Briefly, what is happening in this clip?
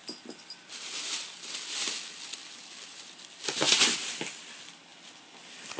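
Thin plastic carrier bag rustling and crinkling in short bursts as a cat caught in its handle moves and drags it over carpet.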